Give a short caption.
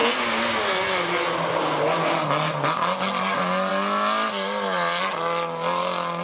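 Rally cars (Peugeot 205s among them) driven hard through a special stage, their engines revving and dropping again and again as they shift gears and brake for corners.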